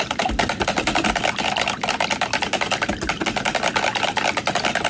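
Wire whisk clicking and rattling rapidly against the sides of a plastic pitcher as raw cold-process soap batter (oils and lye solution) is whisked by hand toward emulsification.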